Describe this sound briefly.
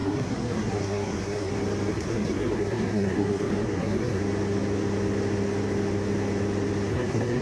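Asphalt paver's diesel engine and paving machinery running at a steady drone, with a constant low hum.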